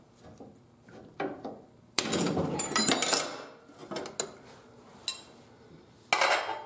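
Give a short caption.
Steel hand wrenches clinking and knocking against the brake line fittings and each other as the lines are worked loose from the master cylinder, in scattered sharp clinks.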